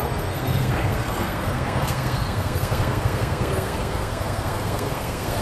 Centro de Bogotá, Desde carrera 7 con calle 16 hasta la zona de libreros y vendedores ambulantes, carrera 9 con calle 16 un miercoles a las 11:30 am, Grabadora Tascam DR-40.